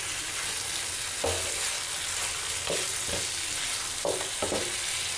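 Chicken pieces sizzling in hot oil and spice paste in a frying pan while a wooden spatula stirs them, with a steady frying hiss and several short scrapes and knocks of the spatula against the pan from about a second in.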